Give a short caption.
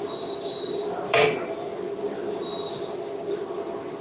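A steady high-pitched pulsing trill over a low steady hum.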